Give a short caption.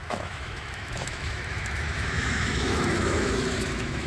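A car passing on the road.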